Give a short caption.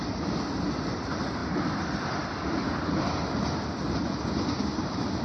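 Freight train of enclosed autorack cars rolling past.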